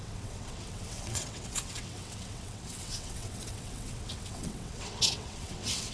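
Rabbit shuffling and nosing about a paper piñata: scattered soft scratching and rustling, with louder crisp rustles in the last couple of seconds.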